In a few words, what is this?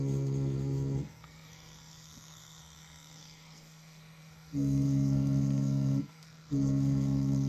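tattoo machine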